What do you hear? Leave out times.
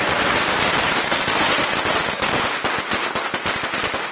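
A long chain of red-paper firecrackers going off.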